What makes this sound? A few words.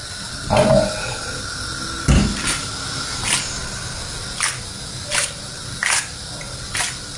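simmering sauce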